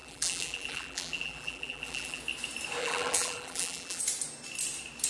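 Metal clicks and small knocks, with keys jangling, as a control-cable connector is fitted onto the lock assembly of an 880 gamma radiography projector. A few sharp clicks come near the end.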